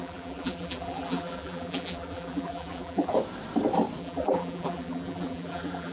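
Beagle gnawing a bone: irregular clicks and crunches of teeth on bone, with a run of louder crunches about three to four and a half seconds in.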